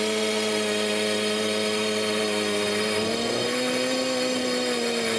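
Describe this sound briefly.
FPV quadcopter's electric motors and propellers buzzing loudly, heard from the onboard camera, the pitch rising and falling smoothly as the throttle changes.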